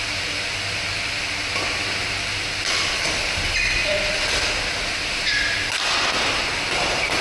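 Badminton rackets striking a shuttlecock in a rally: a run of sharp hits starting about two and a half seconds in, the loudest about five and a half seconds in, with short squeaks of shoes on the court between them. A steady hiss sits underneath.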